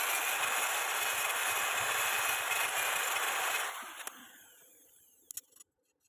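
Power tool spinning a wire end brush against a stick weld bead on steel square tube, a steady loud scrubbing that cleans slag and spatter off the weld. About four seconds in the brush leaves the work and the sound dies away over about a second.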